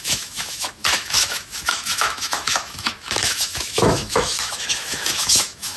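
A deck of tarot cards being shuffled by hand: a run of short papery riffles and taps, the loudest about three and a half seconds in.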